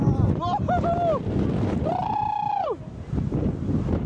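A hurricane-force storm gust buffeting the microphone with a heavy, rumbling noise. People give short shouts about half a second in, then one long held yell about two seconds in.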